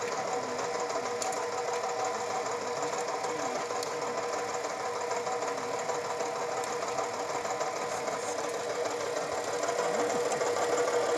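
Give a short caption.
Electric motor and rotating mesh drum of a small rotary trommel sieve running steadily while sifting compost, a constant machine hum with a held whine.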